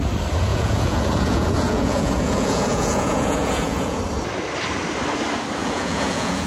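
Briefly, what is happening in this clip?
Jet airliners passing low on final approach: a steady, loud rumble of turbofan engines.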